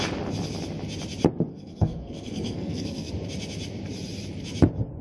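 Aerial fireworks shells bursting in the distance: four sharp bangs, two of them close together about a second in, one just after, and the loudest near the end, over steady background noise.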